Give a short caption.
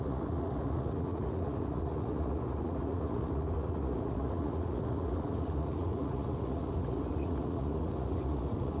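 Steady cabin noise of a Bombardier CRJ-700 regional jet in flight: the drone of its two rear-mounted turbofan engines and the rush of airflow, low and constant, with a faint steady whine on top.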